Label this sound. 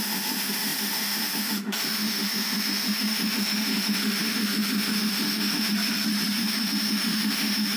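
turntable motor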